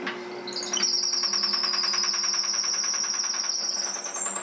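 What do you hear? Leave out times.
A drill bit in the lathe's tailstock chuck squealing as it is fed into the spinning wood blank, over the steady hum of the lathe.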